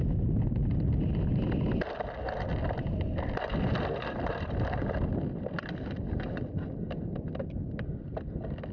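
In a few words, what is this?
wind noise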